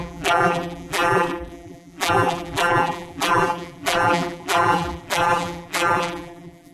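Ten ringing hammer blows on the steel frame horn of a 1964 Chevrolet Impala wagon's frame, struck at a steady pace of about one every two-thirds of a second, then stopping.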